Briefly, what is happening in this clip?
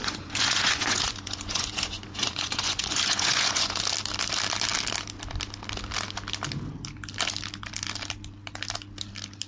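Thin clear plastic bags crinkling and rustling as they are handled and keychains are pulled out, in two long spells with scattered crackles between.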